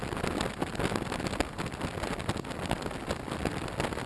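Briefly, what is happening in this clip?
Wind rushing over a helmet-mounted camera's microphone on a moving motorcycle.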